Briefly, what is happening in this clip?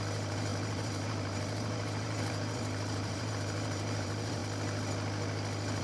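Lincoln SA-200 Pipeliner engine-driven welder being started: a few loud rough bursts.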